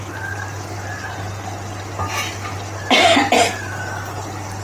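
A person coughs, two short coughs close together about three seconds in, over a steady low hum.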